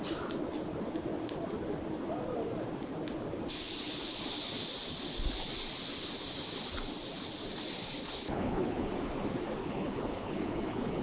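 Pressure cooker venting steam through its valve, pushed open with forks: a loud hiss, with a faint whistle in it, that starts suddenly about three and a half seconds in and cuts off nearly five seconds later as the built-up pressure is released. Before it, a wood fire crackles faintly over the steady rush of a river.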